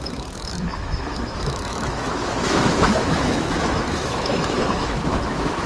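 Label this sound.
waves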